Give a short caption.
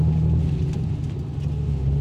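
Bus engine running with a low steady drone under road noise, heard from inside the bus cabin as it drives.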